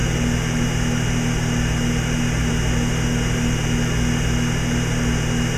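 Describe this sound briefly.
Bravo II CD/DVD auto-publisher running mid-burn, its disc burner spinning a disc.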